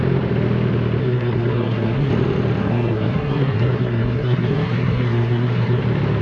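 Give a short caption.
Motorcycle engine running at low speed in slow city traffic, heard from on the bike.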